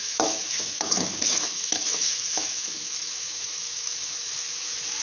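Onion, tomato and capsicum masala sizzling in oil in a metal kadai, stirred and scraped with a spatula several times in the first couple of seconds, then frying steadily. The oil has separated from the masala, the sign that it is fully fried.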